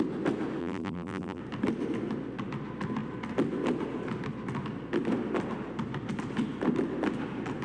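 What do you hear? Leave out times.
Several basketballs dribbled on asphalt in a fast, interlocking rhythm.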